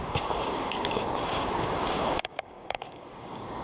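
Sea surf washing on the rocks with wind on the microphone, a steady rushing noise. A few sharp clicks come about two to two and a half seconds in, and the rushing briefly drops away after them.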